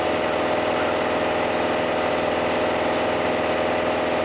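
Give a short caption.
Piper PA-28-180 Cherokee's 180 hp four-cylinder Lycoming O-360 engine and propeller running steadily in flight, heard from inside the cockpit.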